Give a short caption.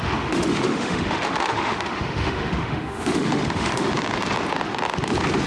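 Aerial firework shells bursting in a display, a loud dense run of bangs and pops with no break.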